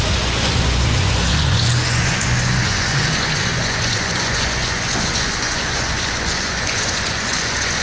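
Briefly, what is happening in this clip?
Steady rain falling at night, an even hiss.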